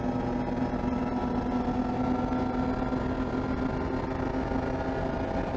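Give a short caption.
BMW E30 325is race car's straight-six engine under power.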